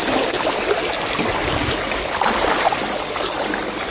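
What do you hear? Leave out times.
Shallow water running and trickling among rocks, a steady hiss, with a few faint knocks and clicks.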